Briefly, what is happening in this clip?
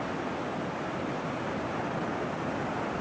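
A river in flood rushing past.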